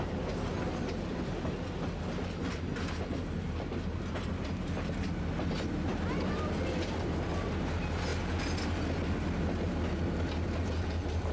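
Passenger cars rolling past close by, their wheels clicking over the rail joints, with the low rumble of a trailing diesel locomotive's engine growing louder in the second half as it nears.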